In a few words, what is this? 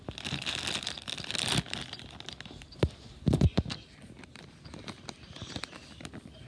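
plastic bag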